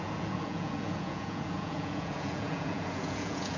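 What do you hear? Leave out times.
Hot oil sizzling in a small pan as a bread-wrapped ice cream ball deep-fries.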